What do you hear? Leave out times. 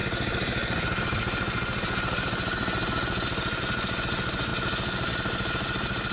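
Small engine running steadily at a constant speed, unchanged throughout, with a fast, even chatter.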